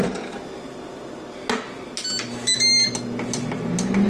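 Ninja air fryer being started: a thump as the basket is pushed home, a click, then short control-panel beeps as the time is set. Near the end its fan motor starts, a hum rising in pitch as it spins up.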